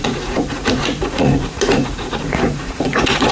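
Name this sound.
hand tightening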